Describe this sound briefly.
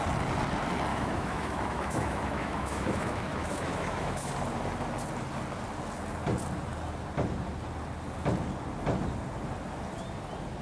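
Mustang 2044 skid steer's diesel engine idling steadily.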